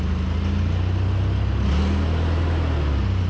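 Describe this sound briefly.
An old Hyster forklift's engine starting abruptly and settling into a steady idle.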